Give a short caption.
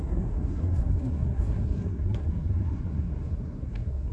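Road and engine noise of a car heard from inside the cabin: a steady low rumble with tyre and wind hiss that gradually dies away as the car slows toward a stop.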